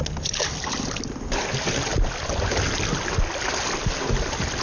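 Shallow river water rushing around a plastic kayak in a riffle, with several dull thumps, the loudest about two seconds in. A few light clicks come in the first second.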